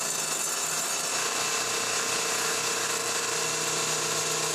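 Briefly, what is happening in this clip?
Table saw running with its blade cutting into the inside of a spinning segmented wooden bowl, the bowl turned by a corded drill clamped in the jig.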